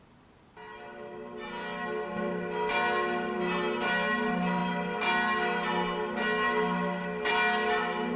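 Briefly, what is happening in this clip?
Church bells ringing in a peal, several bells struck over one another with a lingering hum.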